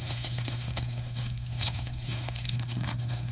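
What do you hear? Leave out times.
Beaded necklaces and metal chains clinking and rustling as they are handled and laid on a tabletop.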